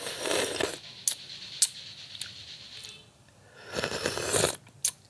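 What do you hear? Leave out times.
Wet mouth sounds of eating a curried fish head by hand.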